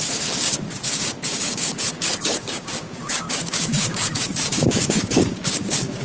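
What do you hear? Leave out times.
Compressed-air paint spray gun (gravity-feed type) hissing as paint is sprayed. It runs in long spells with a couple of short breaks where the trigger is released.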